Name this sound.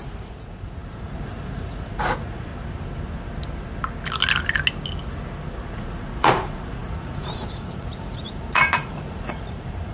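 whisk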